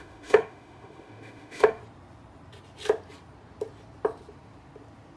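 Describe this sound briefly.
Chef's knife slicing a small sweet pepper on a wooden cutting board: sharp single knocks of the blade hitting the board, about fifteen at irregular intervals, with quiet pauses between.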